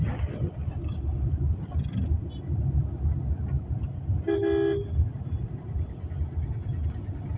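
Steady low engine and road rumble heard inside a car's cabin in slow traffic, with one short vehicle horn toot about four and a half seconds in.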